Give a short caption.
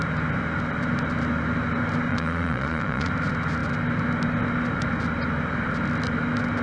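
Cabin drone of a Cessna 152's Lycoming O-235 four-cylinder engine and propeller in steady cruise, a constant low hum over a hiss of airflow.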